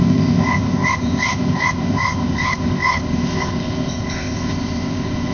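A steady low hum, like a motor running, under a run of short, evenly spaced chirping calls, about two to three a second, that stop about two and a half seconds in.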